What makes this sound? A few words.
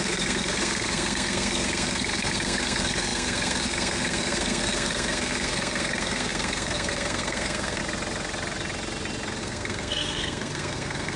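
diesel engine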